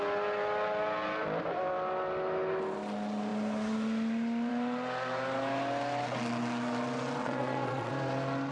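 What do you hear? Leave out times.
Several GT race cars' engines accelerating hard, one after another. The pitch climbs and drops back at each upshift, and the overlapping engine notes of different cars run on without a break.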